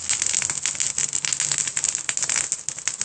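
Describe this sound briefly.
Two small cotton-based fire starters burning, crackling steadily with many small pops over a hiss.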